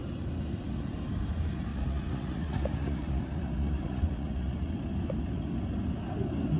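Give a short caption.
Low, steady rumble of a distant four-engined Airbus A380 airliner on approach, growing slightly louder as it comes closer.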